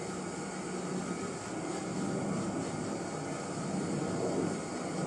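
Electrically driven model helicopter rotor, main blades carrying smaller secondary blades at their tips, spinning steadily with a low hum.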